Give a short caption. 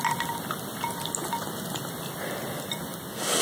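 Ice cubes in water in a ceramic bowl faintly clinking and ticking against each other and the bowl as ferrets nose at them, with light splashing.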